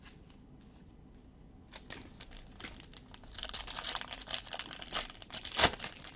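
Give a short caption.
Foil wrappers of Panini Prizm football card packs being torn open and crinkled by hand.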